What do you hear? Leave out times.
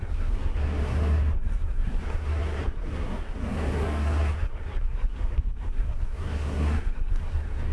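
A vessel's engine running in a steady low drone, with wind buffeting the microphone and waves splashing against the hull.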